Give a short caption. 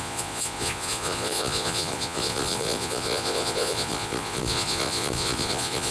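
Cotton swab wet with cleaning solvent scrubbing a CD player's circuit board, a quiet, fast, irregular scratching.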